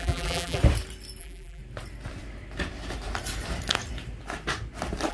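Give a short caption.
Kittens scrambling in and around a nylon pop-up play tunnel.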